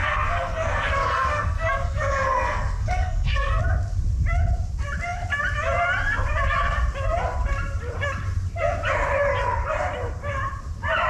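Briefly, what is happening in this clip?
A pack of beagles baying as they run a rabbit's trail.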